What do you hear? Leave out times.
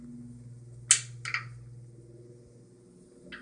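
A low hum of water in the pipes of a commercial flushometer toilet, fading out as the flush valve finishes and shuts off.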